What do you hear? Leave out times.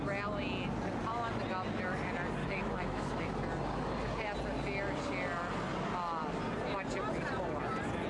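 A woman speaking continuously, close to the microphone, over a steady low background rumble.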